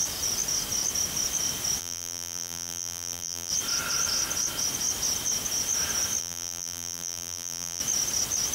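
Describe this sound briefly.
Night chorus of crickets: a continuous high, fast-pulsing trill over a steadier, lower continuous tone.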